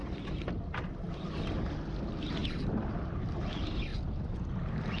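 Steady wind noise buffeting the microphone, with water moving against the hull of a small open fishing boat and a couple of sharp knocks about a second in.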